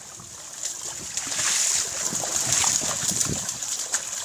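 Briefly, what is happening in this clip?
Fish trapped by a pond net leaping and falling back into shallow water, a quick, irregular run of splashes and water slaps.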